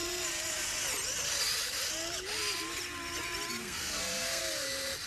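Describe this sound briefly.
Drive motors of an RC model Volvo EC160E excavator whining while it works.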